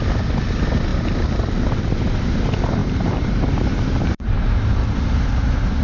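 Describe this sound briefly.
Wind buffeting a motorcycle-mounted camera's microphone at road speed, a steady low rush with the bike's running noise underneath.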